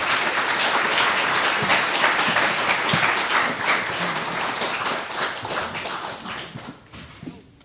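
Audience applauding, many hands clapping at once. The clapping thins out and dies away near the end.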